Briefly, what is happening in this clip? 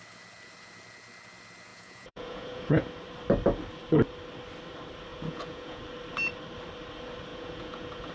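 Prusa Mini 3D printer's stepper motors chirping and whirring in short bursts as the print head and bed move during a test print.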